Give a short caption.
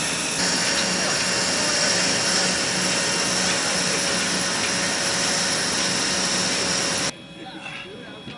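Steady jet turbine noise on an airfield flight line: a loud rush with high whining tones that shift a few times.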